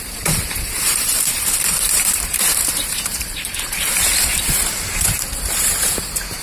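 A hand tool chopping into earth and roots: four scattered knocks, the loudest about two and a half seconds in, with soft rustling of brush in between.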